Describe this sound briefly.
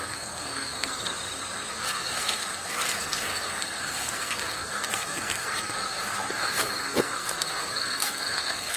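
A steady outdoor chorus of insects calling in high, sustained tones.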